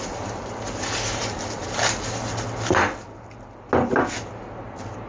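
Plastic bag crinkling as it is handled, then three sharp knocks, the last two in quick succession.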